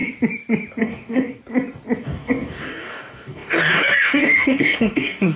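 Men laughing in short breathy pulses, about four a second, which die down after a couple of seconds. A loud breathy outburst follows, starting a little under four seconds in and lasting about a second and a half.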